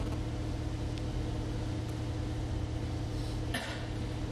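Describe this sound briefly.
A steady low hum at an even level.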